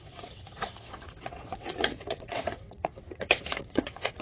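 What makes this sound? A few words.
plastic packaging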